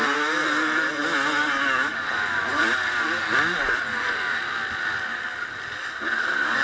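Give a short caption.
Honda CR250 two-stroke single-cylinder engine, heard from a camera on the bike, revving up and down hard under racing throttle on a motocross track.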